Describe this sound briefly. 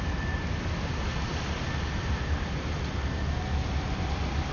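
Wind buffeting the camera's microphone, a steady low rumble.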